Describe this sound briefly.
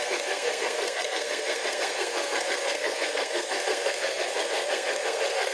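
P-SB11 spirit box sweeping through radio stations: a steady hiss of static that stutters rapidly as it scans.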